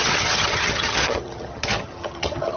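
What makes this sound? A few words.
plastic base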